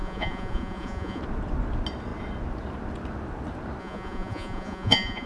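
Metal chopsticks clinking against a ceramic bowl: two light ringing clinks early on, then a sharper, louder clink near the end, over a steady background hiss.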